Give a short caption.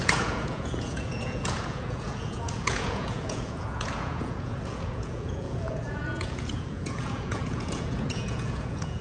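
Badminton rally.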